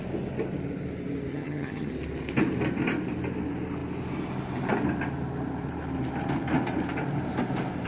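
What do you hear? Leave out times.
Kato crawler excavator's diesel engine running steadily while it digs mud from a shrimp pond and builds up the bank, with a few sharp knocks from the bucket and arm working.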